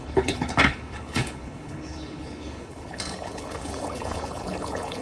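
A few sharp knocks and clinks of cookware being handled on a gas stove in the first second and a half, then a faint steady background while a glass lid is lifted off a pot of curry.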